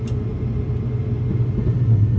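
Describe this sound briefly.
Gas furnace running with its burners lit, a steady low rumble, the flame holding on a freshly cleaned flame sensor.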